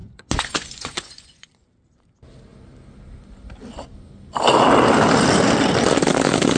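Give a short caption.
Glass bottles being smashed: a series of separate crashes and crunches, with shards ringing after the first.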